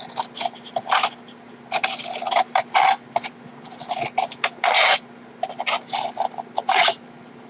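Scissors snipping a row of short cuts into the end of a rolled construction-paper cylinder. The snips come as a series of short, faint crunches, with the longer ones about every two seconds.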